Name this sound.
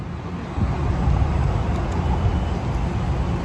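train bell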